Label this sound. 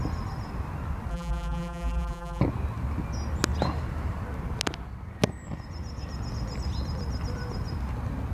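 outdoor ambience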